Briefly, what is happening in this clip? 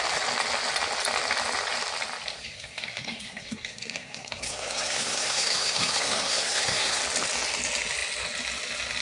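Leftover-rice vada deep-frying in hot oil.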